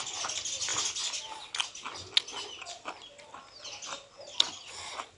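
Mouth sounds of eating rice by hand: chewing and wet lip smacking, with a few sharp clicks.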